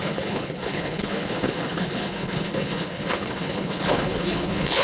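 Zipper and fabric of a waterproof bag being handled: small clicks and rustles over a steady low hum, with a louder noisy burst near the end.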